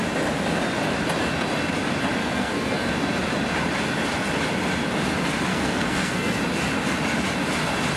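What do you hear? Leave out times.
Freight train cars, covered hoppers and tank cars, rolling past close by: a steady rumble of steel wheels on rail with a rapid clickety-clack over the rail joints and faint high wheel squeal.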